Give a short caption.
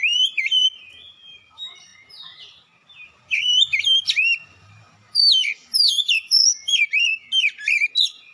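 Oriental magpie-robin (kacer) singing.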